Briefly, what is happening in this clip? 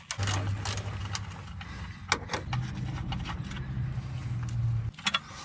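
Socket ratchet clicking as 13 mm bolts holding the transmission to the engine are turned out, with scattered sharp metal clicks and taps.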